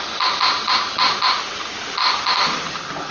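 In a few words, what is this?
Geiger counter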